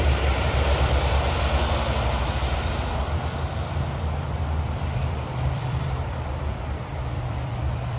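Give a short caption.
A passing motor vehicle.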